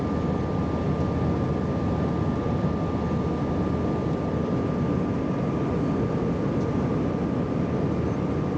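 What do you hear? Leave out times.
Steady engine and airflow roar inside the cabin of an Airbus A320-family jet climbing out after takeoff, heard from a window seat over the wing, with a thin steady high tone running through it.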